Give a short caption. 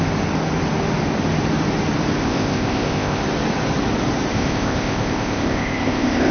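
North–South Line metro train running alongside the platform and drawing to a stop: a steady, even rush of train and station noise.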